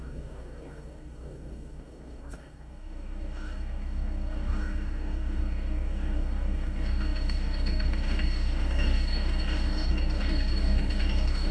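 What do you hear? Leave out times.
A narrowboat's diesel engine running steadily as the boat cruises along the canal.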